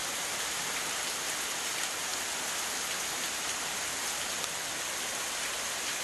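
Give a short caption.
Steady rain falling on trees, leaves and ground: an even, unbroken hiss with no let-up.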